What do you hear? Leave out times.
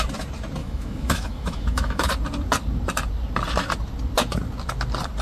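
A Goffin's cockatoo playing with a black plastic plant pot: irregular clicks, taps and scrapes as it knocks and pushes the pot about with its beak.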